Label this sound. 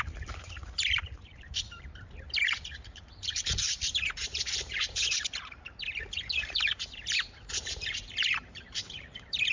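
budgie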